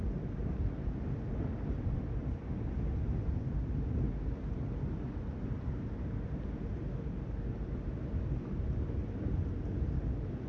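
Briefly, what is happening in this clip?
Steady low rumble of wind buffeting the microphone by the water, with a faint steady hum of ship machinery underneath.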